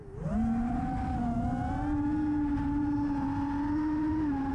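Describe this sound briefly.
FPV racing quadcopter's brushless motors whining as heard from the onboard camera, the pitch rising and falling with the throttle.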